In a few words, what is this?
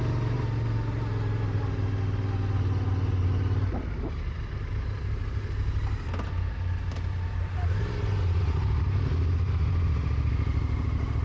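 motorcycle engine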